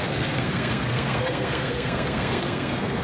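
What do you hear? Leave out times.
Mixed freight train rolling past on the climb.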